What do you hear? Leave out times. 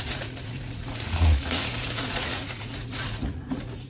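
Cardboard laptop box being handled and turned over on a desk.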